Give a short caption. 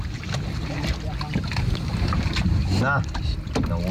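Wind rumbling on the microphone aboard a small wooden boat, with scattered knocks and clatter as things are handled against the hull.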